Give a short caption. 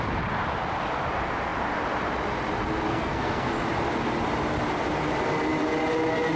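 Class 319 electric multiple unit moving through the station platform with a steady rumble of running noise.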